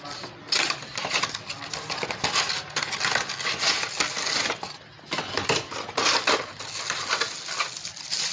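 Plastic blister packaging and a cardboard box being handled and pulled apart: irregular crinkling and rustling with sharp clicks and taps.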